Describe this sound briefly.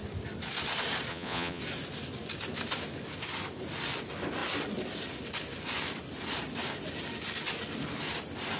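Hands crushing and crumbling dry, dusty sand-cement shapes: crunching and crackling as the chunks break, with loose powder pouring onto a dry pile.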